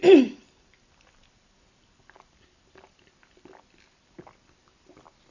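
After a brief word at the start, a person gulps down orange pop from a glass mug, each swallow a faint separate sound a little under a second apart.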